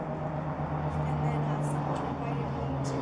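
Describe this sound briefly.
A woman's voice through a handheld microphone, words indistinct, over a steady low hum that shifts pitch a few times.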